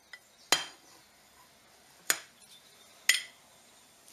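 A ceramic plate set down on a hard table, then a small grater put on it: a faint tick, then three sharp clinks that each ring briefly, the loudest about half a second in.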